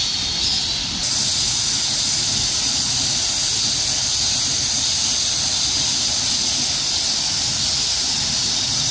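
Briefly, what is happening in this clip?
Field insects singing.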